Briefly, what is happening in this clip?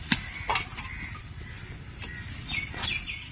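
Hot pan of fried masala and potatoes hissing as water is added.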